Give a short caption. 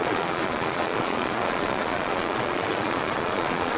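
Steady rushing of flowing water, like a forest stream.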